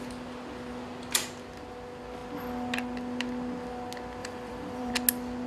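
A steady humming drone at several pitches, swelling slightly now and then, with several short sharp clicks scattered through it; the loudest clicks come near 1.5 seconds in and twice in quick succession later on.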